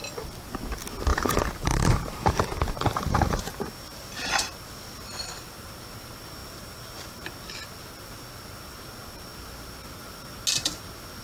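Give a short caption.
Kitchen knife and ceramic plate clicking, knocking and scraping while a cake is cut into slices.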